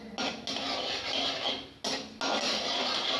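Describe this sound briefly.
Slotted metal spatula scraping and clicking against a metal kadhai while stirring chopped almonds in hot ghee, with many separate knocks throughout.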